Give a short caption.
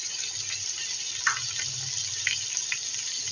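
Chopped tomatoes sizzling in hot ghee in a cooking pot.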